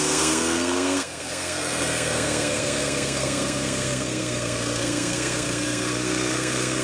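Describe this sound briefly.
A BMW flat-twin racing motorcycle engine, heard from onboard at full race pace. It revs up and drops back over and over as it accelerates out of corners and shifts gears, and briefly goes quiet a few times as the throttle is shut, over a steady rush of wind.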